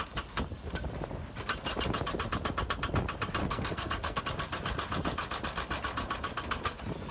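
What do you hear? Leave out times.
Excavator-mounted hydraulic rock breaker hammering its chisel into rock with rapid, evenly spaced blows.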